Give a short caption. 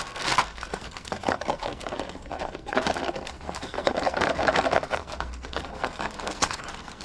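Clear plastic bag crinkling and rustling in gloved hands as an item is slipped into it, an irregular run of crackles throughout.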